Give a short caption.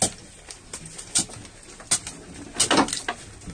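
A large knife chopping chayote squash on a small wooden board.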